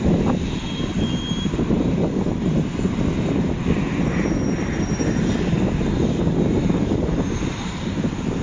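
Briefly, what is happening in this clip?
Helicopter running on the ground, a steady engine and rotor noise, mixed with the hum of motorway traffic.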